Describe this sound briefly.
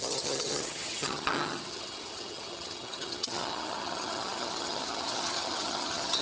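Steel ladle and metal spatula clanking and scraping against a wok as fried rice is stir-fried.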